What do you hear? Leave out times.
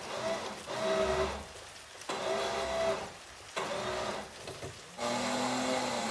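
Truck's electric winch motor whining in short bursts, about five pulls with short pauses between, the last one the longest, each rising in pitch as it spins up and falling as it stops. The winch is being bumped a little at a time to drag the shed a short way.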